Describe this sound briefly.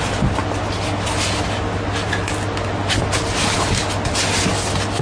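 Hands handling and opening a taped cardboard shipping box: cardboard and packing tape rustling and scraping, with many sharp taps and knocks against the desk.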